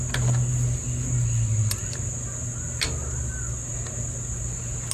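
A few scattered metal clicks from a small wrench loosening the terminal nuts on a tractor's ignition coil, the sharpest about two and a half seconds in.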